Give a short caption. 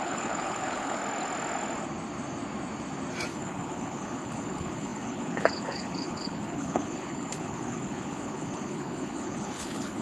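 Insects trilling in short repeated high pulses over a steady background.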